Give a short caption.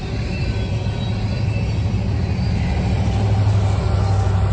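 A train passing close by.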